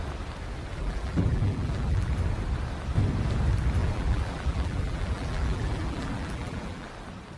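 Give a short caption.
Steady heavy rain with low rolling thunder.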